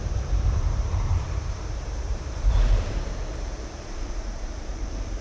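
Wind rumbling on the microphone, with a louder gust about two and a half seconds in, over a steady high chirring of summer insects.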